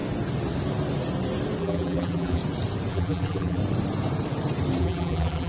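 Rice paper grilling on a wire rack over charcoal, giving a faint steady crackle and hiss. Under it runs a low rumble like passing traffic, which grows louder near the end.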